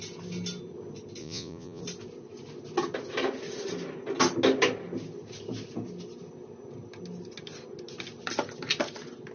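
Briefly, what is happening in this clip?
Aluminium foil crinkling and rustling in scattered bursts, with sharp clicks and taps among them, over a faint steady hum.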